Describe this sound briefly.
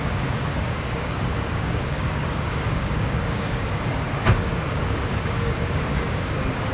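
Steady rumble and hiss of a Boeing 767-300 freighter's jet engines at taxi power, with a few brief knocks.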